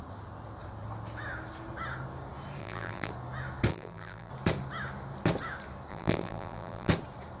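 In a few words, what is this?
flowerpot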